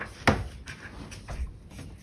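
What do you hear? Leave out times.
Pages of a hardcover picture book being handled and turned: faint paper rustles.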